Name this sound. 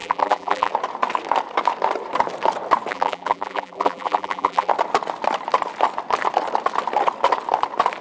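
horse hooves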